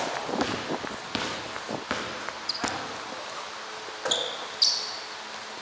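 Basketball bouncing on a hardwood gym floor, a knock every second or so at an uneven pace, with short high sneaker squeaks a few times in the second half.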